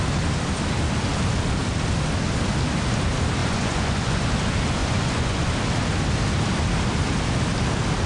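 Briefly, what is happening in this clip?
Heavy rain falling, a loud, steady, dense hiss without a break.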